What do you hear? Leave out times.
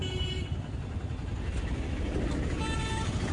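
Busy street traffic: motorbike and auto-rickshaw engines running.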